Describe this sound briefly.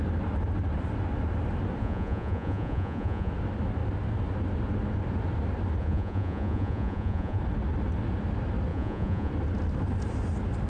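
Steady low rumble of road and engine noise heard inside a moving car's cabin.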